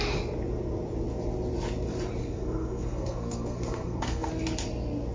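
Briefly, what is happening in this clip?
Kitchen knife deboning a raw fox squirrel on a plastic cutting board: faint wet cutting and scraping of meat from bone, with a few light clicks of the blade against bone or board. A steady low hum runs underneath.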